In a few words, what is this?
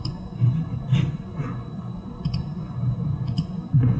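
computer mouse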